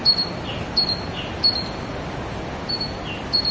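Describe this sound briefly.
A small bird calling over and over.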